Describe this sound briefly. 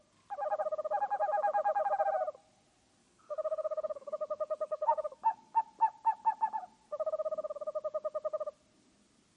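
Owl hooting: quick series of hoots in several bouts separated by short pauses.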